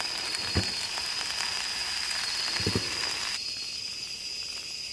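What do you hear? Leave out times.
Food sizzling in a hot cast iron skillet over a charcoal shichirin grill.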